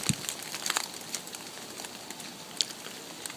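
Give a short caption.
Cold rain dripping onto dry fallen leaves.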